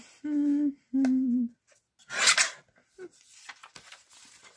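A few hummed notes, then a guillotine paper trimmer's blade arm brought down through a sheet of paper: a brief loud slicing swish about two and a half seconds in, followed by light paper rustling and small clicks.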